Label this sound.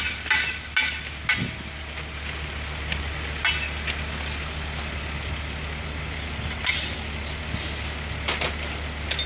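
metal fittings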